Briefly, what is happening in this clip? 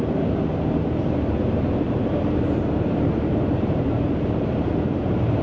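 Twin diesel engines driving waterjets at high speed, heard from inside the boat's wheelhouse as a loud, steady drone.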